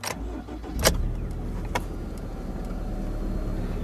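Subaru XV's flat-four boxer engine starting: it cranks, catches with a loud burst about a second in, then settles into a steady idle near 1,000 rpm.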